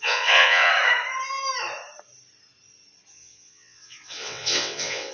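A rooster crowing once, about two seconds long, its pitch falling at the end. Some seconds later comes a second, hissier sound.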